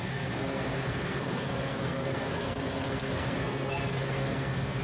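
Steady low hum of refrigeration machinery at a glass-door drinks cooler, with a few faint ticks about three seconds in.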